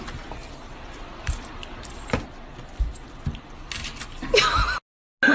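Scattered light clicks and jingling rattles as a kitten plays on a table, with a brief wavering sound near the end.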